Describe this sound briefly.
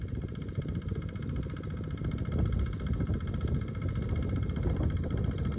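Two-wheel walking tractor's single-cylinder diesel engine running hard under load as it hauls a trailer of rice sacks through mud.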